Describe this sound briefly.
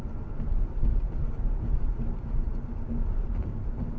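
Steady road and engine rumble of a car cruising at highway speed, heard from inside the cabin.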